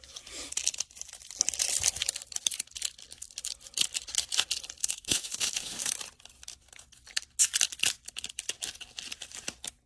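Foil trading-card pack wrappers being torn open and crinkled by hand: a run of crackling rips, loudest about one and a half, four and a half and seven and a half seconds in.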